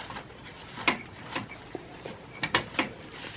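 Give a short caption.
Light clicks, taps and glove rustling from handling the processor and socket parts inside an open Dell Precision T5500 workstation as the CPU is lifted out of its socket.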